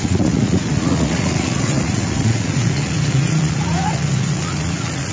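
Street traffic noise: a motor vehicle engine running, with a low steady hum that is strongest in the middle, and indistinct voices.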